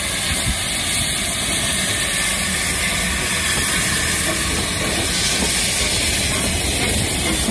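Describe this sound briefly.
LMS Jubilee class 4-6-0 steam locomotive 45596 Bahamas moving slowly past at low speed, with steady steam hiss and the rumble of its wheels on the rails.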